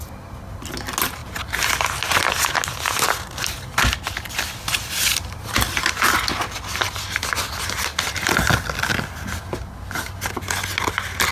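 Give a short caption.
Paper blind bags crinkled, crumpled and torn open by hand in several stretches of rustling, with scattered sharp clicks and taps between them.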